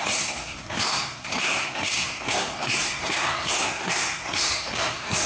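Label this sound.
airsoft gun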